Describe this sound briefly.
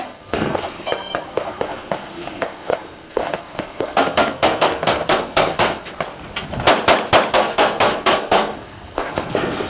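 Handgun fired in several fast strings of shots, each a rapid run of sharp cracks with short pauses between strings, as the shooter works through a practical-shooting stage.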